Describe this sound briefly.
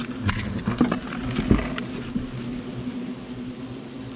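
A swarm of European hornets buzzing steadily around their disturbed nest in a brick chimney, the colony agitated.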